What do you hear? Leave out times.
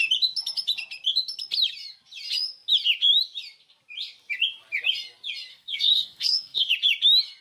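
A black-breasted oriental magpie-robin (kacer dada hitam) singing a long run of quick, varied whistled phrases that sweep up and down in pitch, in bouts separated by short pauses.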